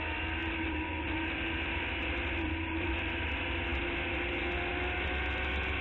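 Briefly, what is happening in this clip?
Open-wheel formula race car's engine running hard at high revs, picked up by an on-board camera along with heavy wind rush.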